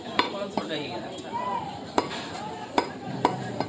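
A heavy meat cleaver chopping beef on a wooden log chopping block: about six sharp, unevenly spaced chops.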